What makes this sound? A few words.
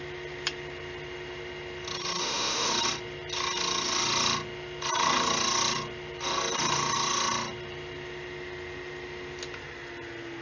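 wood lathe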